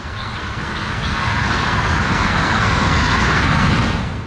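Highway traffic noise, a steady rush of passing vehicles that swells over about four seconds and then fades out quickly near the end. A few faint short high chirps sound in the first second.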